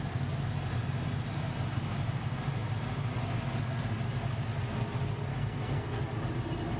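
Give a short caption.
Car engines idling as a line of cars rolls slowly past one after another: a steady low rumble with no sharp revving.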